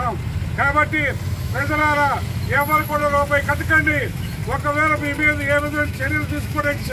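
A man's voice speaking loudly and emphatically in short phrases with brief pauses, over a steady low rumble.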